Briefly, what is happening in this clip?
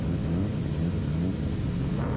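A Jaguar XJS racing car's V12 engine running hard on track, heard from a camera on the car, its revs rising and falling through the laps.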